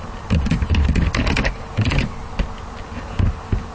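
Computer keyboard typing: a quick run of keystrokes over the first two seconds or so, then two single key presses near the end.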